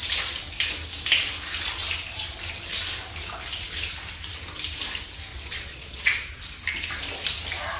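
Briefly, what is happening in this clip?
Water poured from a plastic basin over a wet dog, splashing onto it and running onto the tiled floor in uneven gushes.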